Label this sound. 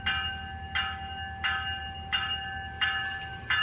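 train bell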